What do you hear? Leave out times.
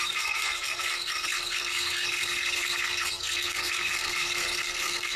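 High-speed steel drill grinding and chattering as it is fed into a hard spot in a cast iron casting on a milling machine.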